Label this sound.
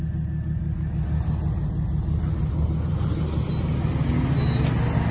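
vehicle engine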